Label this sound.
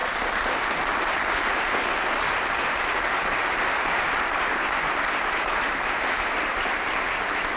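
applause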